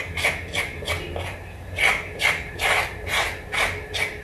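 Handheld vegetable peeler scraping down a raw carrot, taking off the skin in repeated short strokes, about two or three a second.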